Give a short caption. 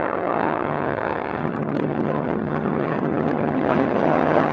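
McDonnell Douglas MD-82 airliner passing close just before touchdown, its rear-mounted Pratt & Whitney JT8D turbofans making a steady jet noise, with wind buffeting the microphone.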